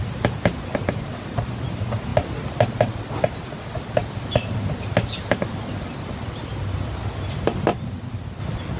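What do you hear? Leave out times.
A plastic stylus tip, such as an Apple Pencil's, tapping and clicking on a tablet's glass screen during handwriting. The clicks are light and irregular, some single and some in quick runs, over a faint low hum.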